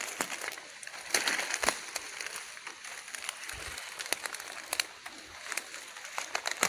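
Dry leaf litter and twigs crackling and rustling with scattered sharp clicks, over a steady high hiss.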